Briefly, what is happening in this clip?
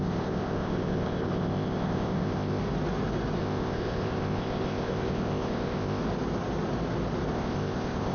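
Airbus A380 jet noise.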